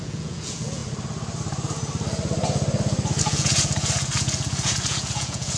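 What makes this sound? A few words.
motor vehicle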